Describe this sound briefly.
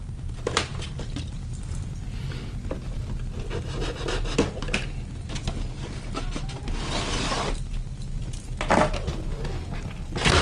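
Cardboard packaging being opened by hand: scattered sharp taps and knocks.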